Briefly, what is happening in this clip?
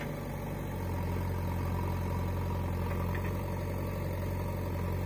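JCB 3DX backhoe loader's four-cylinder diesel engine running steadily while the backhoe digs.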